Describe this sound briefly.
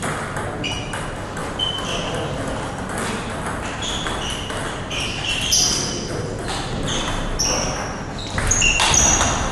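Table tennis balls clicking off paddles and tables in quick irregular hits, mixed with short high squeaks of shoes on the floor.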